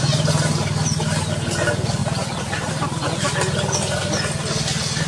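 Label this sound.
engine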